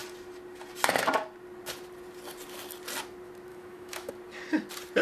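Rustling and crinkling of packaging as items are lifted out of a cardboard shipping box, with a loud rustle about half a second in and scattered smaller crinkles after it. A steady low hum runs underneath.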